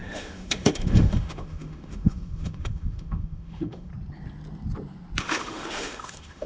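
Sounds aboard a small fishing boat: a steady low hum with several sharp knocks and clunks, the loudest about half a second in. A brief rushing noise comes about five seconds in.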